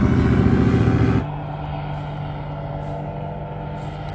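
A powered paraglider's propeller motor running steadily, cutting off abruptly about a second in. A quieter steady low hum follows.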